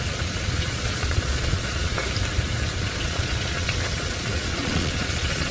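Eggplant pieces deep-frying in oil in a small pot: a faint, steady sizzle with a few small crackles. The bubbling is the sign that water is still cooking out of the eggplant.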